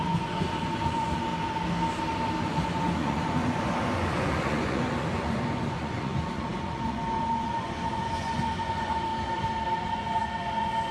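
Taiwan Railways EMU700 electric multiple unit pulling in along the platform and slowing, its wheels rumbling on the rails under a steady high whine.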